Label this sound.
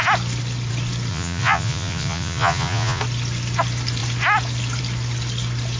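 water drip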